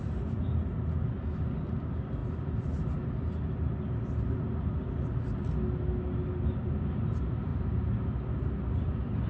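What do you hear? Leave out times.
Steady low background rumble, like distant traffic or room noise, with faint scattered clicks.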